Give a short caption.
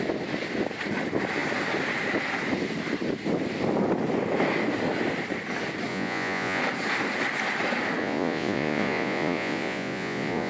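Steady scraping rush of edges sliding over packed, groomed snow during a run down a piste, with wind buffeting the microphone.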